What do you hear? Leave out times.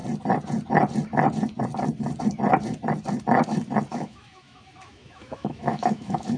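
Stone roller rubbing back and forth on a flat grinding stone (sil-nora), crushing whole cumin and ginger into a paste.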